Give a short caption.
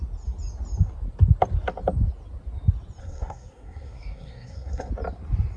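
Wind buffeting the microphone in a low rumble.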